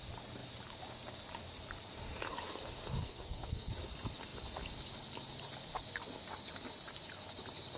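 A steady, high-pitched chorus of summer insects with a fine rapid pulse. There are scattered faint short chirps, and a few dull low thumps between about two and a half and four seconds in.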